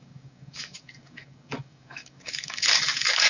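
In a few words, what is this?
card pack wrapper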